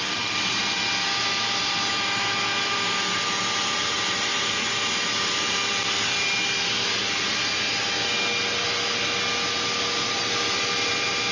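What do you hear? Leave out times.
OMNI 1325 CNC router spindle cutting through a green board sheet, with dust extraction drawing through the hose at the spindle: a steady, loud whirring rush with several steady whining tones held through it.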